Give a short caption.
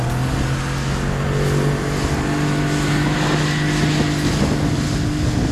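Small boat's motor running under way.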